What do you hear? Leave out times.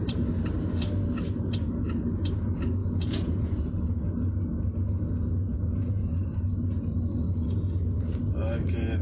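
Steady low road and engine hum of a car driving, heard from inside the cabin, with light clicks and rattles over it.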